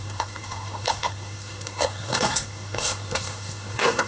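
Light clicks and clinks of a metal measuring-spoon set and kitchen utensils being handled over a bowl, scattered through, with a louder clatter and a short rustle about four seconds in.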